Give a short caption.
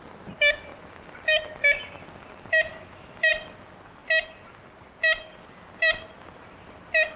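Ivory-billed woodpecker giving its repeated 'kent' calls.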